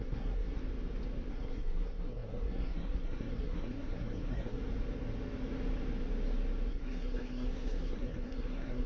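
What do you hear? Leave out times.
Irisbus Cityclass city bus with an Iveco Cursor compressed-natural-gas engine driving, heard from the driver's cab: a steady low engine and road rumble with a constant hum.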